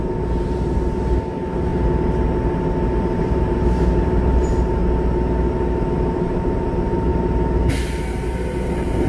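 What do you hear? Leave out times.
Running sound inside a Keikyu 1500-series electric train car with Mitsubishi GTO-VVVF control: a steady whine from the inverter and traction motors over wheel and rail rumble.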